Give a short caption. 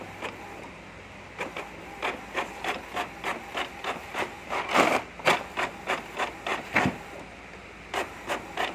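Inkjet printer printing, its print head carriage shuttling back and forth across the page.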